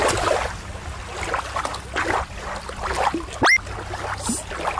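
A splash as a plastic toy lobster lands in shallow water at the start, then water lapping along the shore. Near the end comes a short, loud whistle that rises sharply in pitch.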